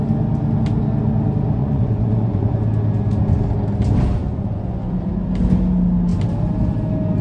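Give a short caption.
Mercedes-Benz O530 Citaro Facelift city bus heard from inside the passenger saloon on the move.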